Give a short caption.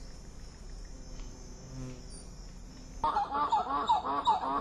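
Titi monkey calling.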